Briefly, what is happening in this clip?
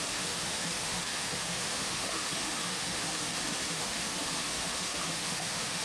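Small waterfall and cascade splashing over rocks into a stream: a steady, even rush of running water.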